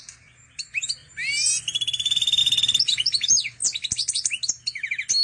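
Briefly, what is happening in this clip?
Goldfinch × canary hybrid (pintagol mule) singing: fast rattling trills and twittering phrases.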